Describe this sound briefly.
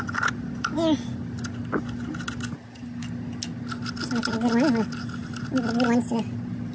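Light clicks and rattles of ignition coils and their connectors being handled and pressed into place on a Dodge 4.7 L V8. Short irregular clicks are heard over a steady low hum.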